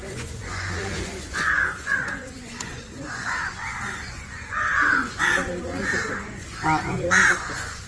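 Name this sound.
crow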